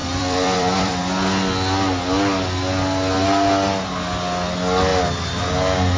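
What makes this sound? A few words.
RC airplane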